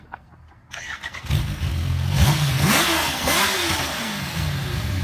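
Kawasaki H2's supercharged inline-four cranking and firing up about half a second in, then blipped twice, its pitch rising and falling each time, before settling to a steady idle.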